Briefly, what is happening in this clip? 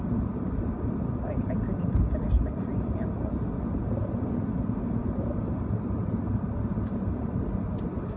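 Steady low rumble of road and engine noise inside a moving car's cabin.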